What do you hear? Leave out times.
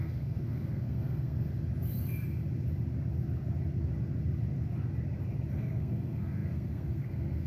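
CSX coal hopper cars rolling past, a steady low rumble of steel wheels on rail that slowly fades as the train goes by.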